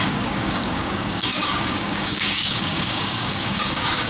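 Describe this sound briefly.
Moong dal cutlets sizzling as they shallow-fry in a little oil on a flat griddle (tawa), a steady frying hiss.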